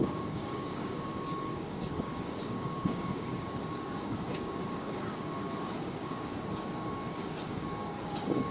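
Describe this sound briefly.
Steady engine drone mixed with wind on the microphone, with a faint steady whine and a few soft knocks.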